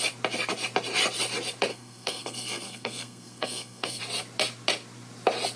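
Chalk writing on a blackboard: short scratchy strokes broken by sharp taps of the chalk against the board, coming quickly and irregularly.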